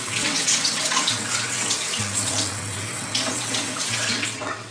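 Kitchen tap running into a stainless steel sink while hands are rubbed and rinsed under the stream, the water splashing unevenly. The flow stops near the end.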